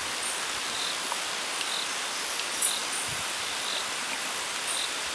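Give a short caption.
An insect chirping.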